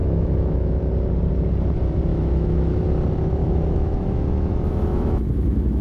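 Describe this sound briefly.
Yamaha R1M's crossplane inline-four engine under way, its pitch climbing and resetting several times as it pulls through the gears, over steady wind rush.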